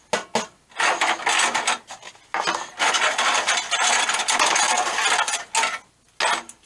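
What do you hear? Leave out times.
A pile of removed tool-box drawer guides being gathered by hand and dropped into a plastic container, clattering and clinking together in about seven short bouts with brief pauses between them.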